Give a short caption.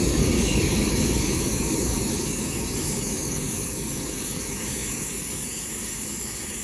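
Wind buffeting the microphone and the low rumble of a moving railway coach, heard from an open carriage window.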